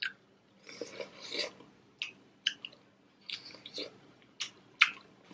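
Close-up eating sounds of boiled crawfish: wet sucks, slurps and lip smacks as a crawfish is sucked and chewed. They come as a string of short, sharp wet clicks with a couple of longer slurps, about half a second in and near the end, the loudest near the end.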